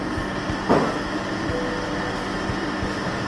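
Steady mechanical hum of restaurant room noise with a low drone, and a brief voice-like sound about half a second in.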